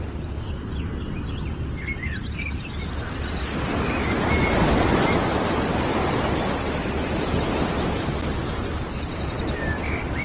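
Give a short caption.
Nature-ambience background track.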